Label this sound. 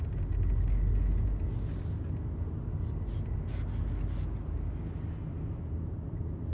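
car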